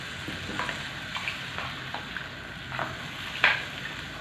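A spatula stirring braising pork leg in a pan on a gas stove: a steady sizzle under a handful of short knocks and scrapes of the spatula against the pan, the loudest knock about three and a half seconds in.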